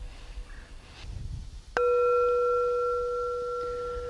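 A black singing bowl struck once with a wooden striker about two seconds in, then ringing on with a strong low tone and several fainter higher tones that slowly fade.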